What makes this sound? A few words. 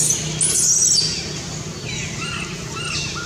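engine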